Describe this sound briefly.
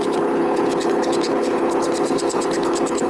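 A steady machine hum.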